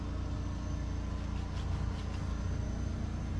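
Steady low hum of an engine running at a constant idle. Around one and a half seconds in there are a few faint crisp scrapes from a knife slicing through a loaf of bread.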